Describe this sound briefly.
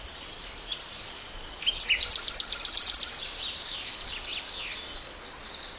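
Several songbirds singing.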